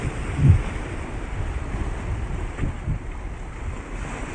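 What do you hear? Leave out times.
Small sea waves washing against rocks at the water's edge.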